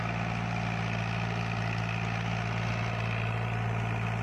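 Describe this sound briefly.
Farm tractor's diesel engine running steadily as it pulls a rotavator tilling the soil.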